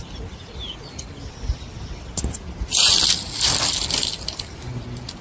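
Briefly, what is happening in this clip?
Cast of a fishing rod.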